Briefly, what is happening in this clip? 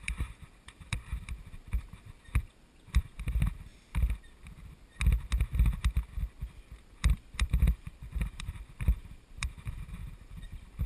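Mountain bike rolling over rough dirt singletrack: a low, uneven rumble from the tyres on the trail, with frequent sharp rattles and knocks from the bike over bumps.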